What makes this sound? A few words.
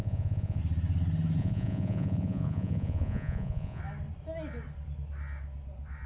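engine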